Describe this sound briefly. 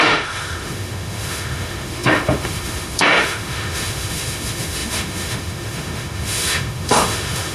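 Cloth wiping wooden tray boards, broken by sharp knocks as the boards are handled and set down on a wooden workbench.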